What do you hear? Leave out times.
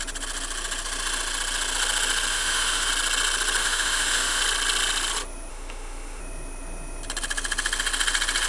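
A standard scraper turned on its edge, shear-cutting the spinning wood of a natural edge bowl on a lathe and throwing off fine shavings. The steady rushing scrape comes in two long passes.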